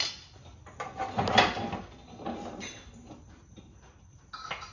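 Metal clanks and knocks of parts and tools being handled on a mower deck while its spindles are knocked out, with one louder clunk about one and a half seconds in and a few lighter knocks near the end.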